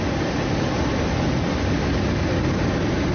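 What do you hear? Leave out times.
Ocean surf breaking and washing onto a sandy beach, a steady rushing noise heaviest in the low rumble, with no single wave crash standing out.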